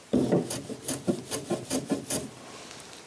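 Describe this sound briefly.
A small block plane taking short, quick shaving strokes along the edge of a wooden piece held in a bench vise. The strokes come in three runs.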